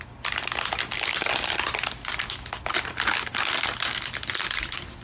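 Plastic snack bag crinkling and rustling as hands work at it to get it open, starting about half a second in after a brief quiet.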